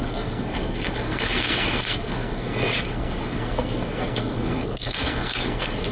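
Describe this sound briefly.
A bare hand squishing and mixing rice with curry gravy on a plate: soft wet squelches and many small clicks.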